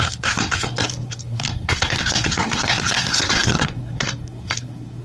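A deck of tarot cards being shuffled by hand: rapid papery clicking in two runs, the second stopping about three and a half seconds in, followed by a few single card clicks.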